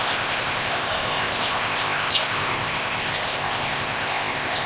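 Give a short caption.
Steady outdoor background hiss with a few short, high bird chirps scattered through it and three sharp clicks.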